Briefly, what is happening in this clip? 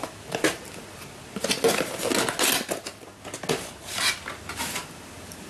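A cardboard puzzle box being opened and its card insert slid out and handled, giving irregular rustling, scraping and sharp clicks of card and paper.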